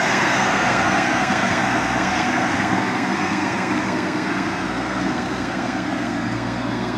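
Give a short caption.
Backhoe loader's diesel engine running under working load, its note rising and falling as the machine digs.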